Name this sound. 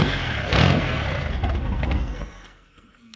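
car engine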